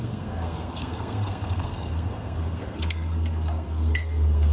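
Coffee pouring into a china cup, a steady liquid filling sound, with a few light clinks of cup and saucer about two and a half to three and a half seconds in.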